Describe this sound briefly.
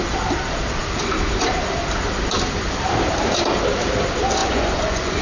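Phillips screwdriver driving the tail-light screws on a Yamaha RD350.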